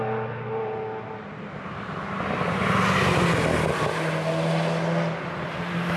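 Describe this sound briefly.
Several cars driving past one after another on a race track, each engine note swelling as it nears and fading as it goes. Some engines rev up, their pitch rising as they accelerate out of the corner.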